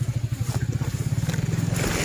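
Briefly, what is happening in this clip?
A small motorcycle engine running with rapid, even firing.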